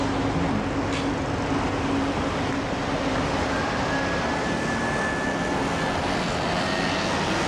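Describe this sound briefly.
Busy city street traffic: a steady wash of engine and tyre noise from passing motor scooters, cars and buses.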